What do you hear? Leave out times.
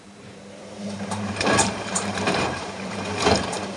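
A click.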